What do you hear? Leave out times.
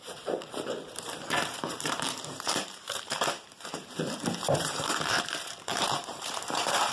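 Thin clear plastic packaging bag crinkling and crackling in irregular bursts as a cardboard headphone box is slid out of it by hand.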